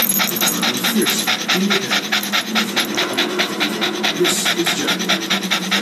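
A Boston terrier panting hard and fast in a quick, even rhythm of several pants a second, tongue out, out of breath after a bout of running exercise.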